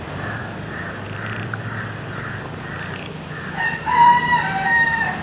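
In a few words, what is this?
rooster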